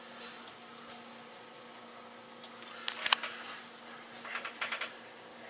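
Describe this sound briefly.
Steady low hum from a running desktop computer while it boots.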